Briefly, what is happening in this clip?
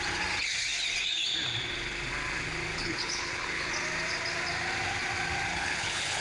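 Go-kart engine running hard, its pitch rising and falling as the kart accelerates down the straights and lifts for the corners.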